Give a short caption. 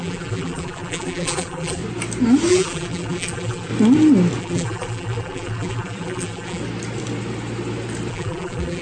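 Steady motor hum of a room fan running.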